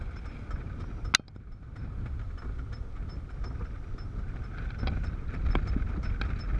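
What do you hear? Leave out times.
Wooden roller coaster train climbing its chain lift hill.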